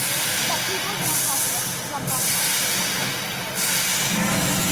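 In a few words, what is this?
show hiss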